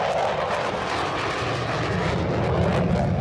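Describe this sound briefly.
A jet fighter making a low pass.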